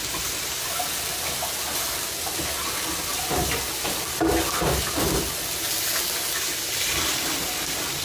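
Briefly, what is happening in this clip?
Cherry tomatoes sizzling in hot olive oil in a frying pan with aubergines and spring onions.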